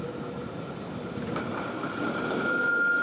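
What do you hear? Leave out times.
Streetcars running past on street track, a continuous rumble of wheels on rails.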